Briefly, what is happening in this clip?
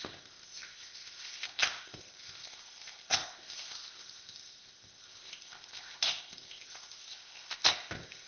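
Hands kneading and squeezing glossy slime mixed with foam beads and tinsel.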